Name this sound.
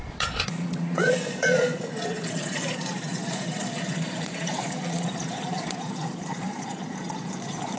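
water pouring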